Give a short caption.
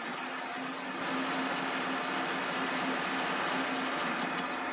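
Vertical milling machine running, its cutter taking a facing cut across a cast steam-locomotive cylinder block clamped in the vise while the table is hand-fed.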